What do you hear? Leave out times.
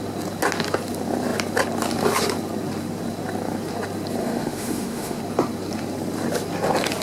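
Two British lilac shorthair kittens grooming each other on plastic bags of beads: soft licking.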